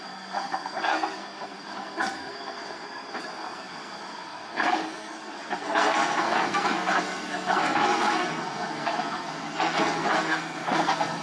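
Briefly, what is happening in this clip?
Hyundai 220 excavator working: its diesel engine runs steadily while the bucket scrapes and clatters through soil and stones.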